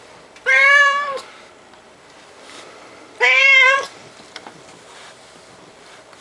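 Domestic cat meowing twice, two long calls about two and a half seconds apart; the second bends up in pitch and wavers.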